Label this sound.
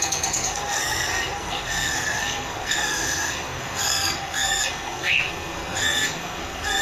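lovebird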